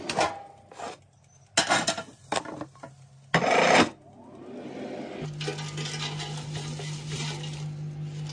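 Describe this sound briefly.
Dishes and cookware clattering.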